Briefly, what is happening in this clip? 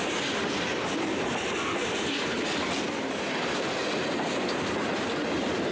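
Freight train cars rolling past, steel wheels clicking over rail joints.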